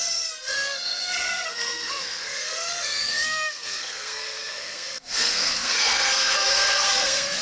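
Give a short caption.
Small high-revving engines of radio-controlled model racing cars, several at once, their whines rising and falling in overlapping sweeps as they accelerate and brake around the track.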